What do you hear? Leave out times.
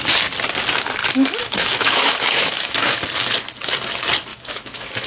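Gift wrapping crinkling and rustling in irregular bursts as a flat present is unwrapped by hand.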